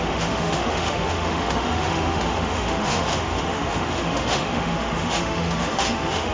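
Eastsheen 5x5 puzzle cube being turned quickly by hand, its layers giving scattered plastic clicks and clacks over a steady rumbling background noise. The sharpest clacks come near the end.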